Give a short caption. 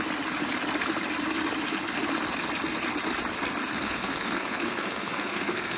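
A stream of tap water pouring into a plastic bucket, a steady gushing splash as the bucket fills.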